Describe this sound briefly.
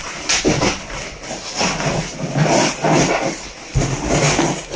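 A cardboard flat-pack box being slit open along its taped seam with a knife and handled.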